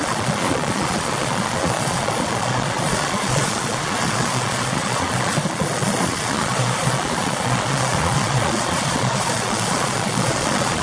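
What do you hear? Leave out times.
Wind buffeting the microphone and water rushing past a moving pontoon boat, over the steady low hum of its motor.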